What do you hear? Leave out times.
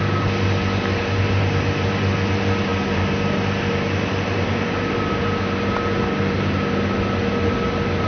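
Steady drone of running machinery.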